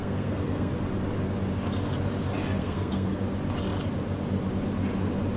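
Steady low mechanical rumble with a constant hum underneath.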